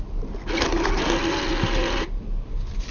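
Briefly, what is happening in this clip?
Toy ATM piggy bank's small motorised rollers whirring as they pull banknotes into the slot.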